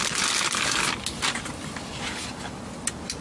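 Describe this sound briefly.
Clear plastic packaging bag crinkling and rustling as it is handled, in two longer spells, with a few sharp clicks and taps in between.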